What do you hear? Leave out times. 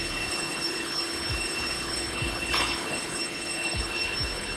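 Robot vacuum cleaner running, a steady high whine over a whoosh of suction. Two sharp knocks cut through it.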